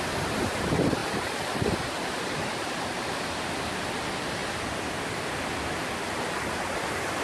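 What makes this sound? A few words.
waterfall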